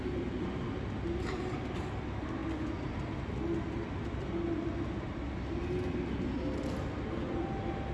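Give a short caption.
A steady low hum from a train standing at a covered station platform, with some uneven middle-pitched rumble and a few faint clicks.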